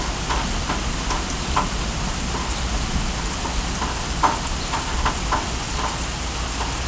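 Heavy summer rain falling steadily, with irregular close drops tapping a few times a second over the steady hiss.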